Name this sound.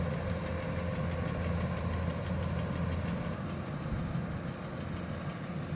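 combine harvester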